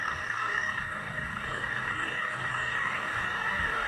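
1/14-scale RC trucks and construction machines running, a steady mechanical whine and drone of their motors. A high steady tone stops about a second in.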